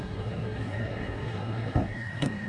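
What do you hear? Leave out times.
Steady machine hum of a commercial kitchen's air conditioning and equipment, with a faint high whine.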